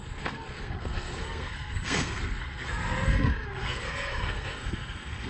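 Electric motor and propeller of a Dynam C-188 Air Tractor RC model taxiing, a faint whine that rises and falls with the throttle, over low wind rumble on the microphone.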